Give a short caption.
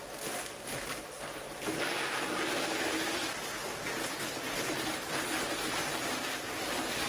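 Dry food being poured from a plastic packet into a tall plastic storage container.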